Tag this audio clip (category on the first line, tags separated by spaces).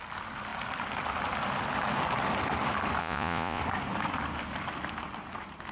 Sound effects > Vehicles
vehicle electric driving